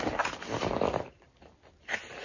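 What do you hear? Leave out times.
Paper pages of a large picture book being turned and handled: a series of papery rustles and flaps.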